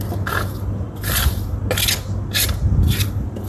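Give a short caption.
Short hand broom sweeping dry leaves and plant clippings across concrete paving, in quick, irregular scratchy strokes, some louder than others.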